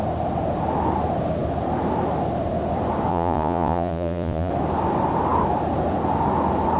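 Wind blowing, a hollow rushing whose pitch drifts slowly up and down, over a low steady hum.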